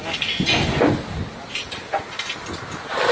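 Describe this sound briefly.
Indistinct voices of workers talking, with scattered knocks and clatter from hand work on a plywood deck laid with rebar.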